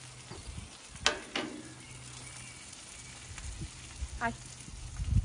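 Sausages and burgers sizzling on a gas barbecue grill, a steady hiss. Two sharp clicks come about a second in, and a low thump near the end.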